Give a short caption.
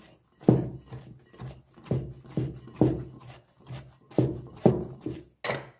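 Yeast dough being mixed and kneaded by hand in a glass bowl.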